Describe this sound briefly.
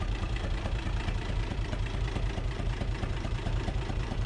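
UTB 445 tractor's diesel engine running steadily with an even low rumble, its pitch neither rising nor falling.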